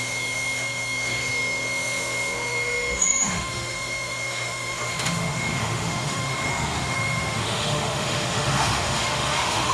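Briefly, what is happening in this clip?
Thermoformer oven door being operated over the machine's steady electrical hum.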